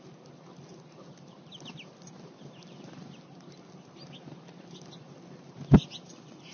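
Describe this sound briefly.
American goldfinches twittering and calling at a seed feeder, many short quick chirps scattered throughout.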